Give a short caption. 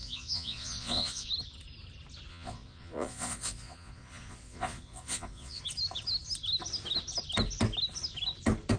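Small birds chirping in repeated short high phrases. Over them come sharp knocks and taps on a wooden cutting board, loudest in two clusters, as a garlic bulb is broken into cloves and a knife starts on a tomato.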